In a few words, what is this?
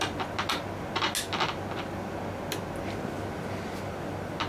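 rotary knob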